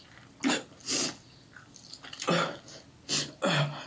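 A person coughing and huffing out sharp breaths in about five short bursts, some ending in a brief falling grunt, a reaction to the burn of very spicy noodles.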